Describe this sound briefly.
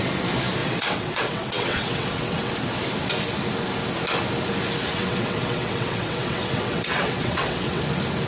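Beaten eggs frying and sizzling steadily in a skillet while a spoon stirs them.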